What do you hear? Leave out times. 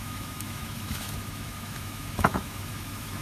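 Metal faucet parts handled by hand.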